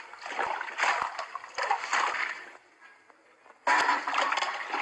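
Water splashing and sloshing. It dies away to near silence around the middle, then starts again suddenly and loudly about four seconds in.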